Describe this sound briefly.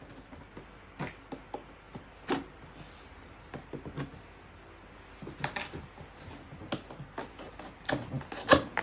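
A large cardboard box being opened by hand: scattered clicks and knocks as the tape is worked at.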